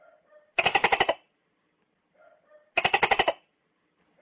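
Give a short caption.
Tokay gecko calling.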